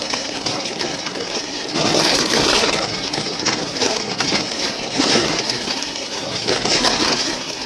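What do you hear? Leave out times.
Car tyres rolling over a gravel road, heard from inside the car: a steady noise full of sharp clicks and knocks from loose stones thrown against the underbody and wheel arches.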